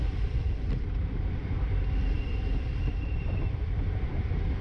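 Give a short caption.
Wind buffeting the microphone of a camera on a moving road bicycle: a steady low rumble of rushing air.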